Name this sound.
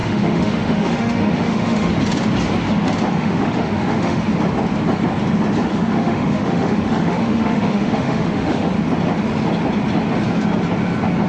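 tram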